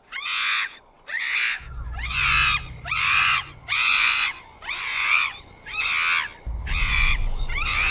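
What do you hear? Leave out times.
Chimpanzee calling.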